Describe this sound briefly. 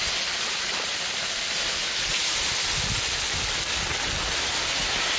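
Hot metal being quenched in water, hissing and bubbling steadily as steam boils off it.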